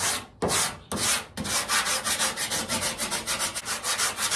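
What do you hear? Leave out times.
Hand sanding of cured body filler with 80-grit paper on a long sanding block, rough-shaping the filler to the panel's contour.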